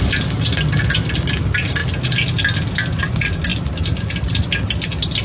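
Hot oil crackling and spitting in a carbon-steel wok, in quick irregular pops, over a steady low rumble.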